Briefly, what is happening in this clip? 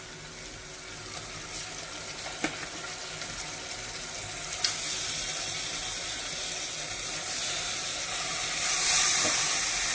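Marinated mutton sizzling as it goes into hot oil with fried onion and whole spices in a pressure cooker.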